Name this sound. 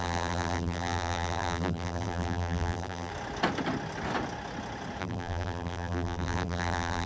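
truck engine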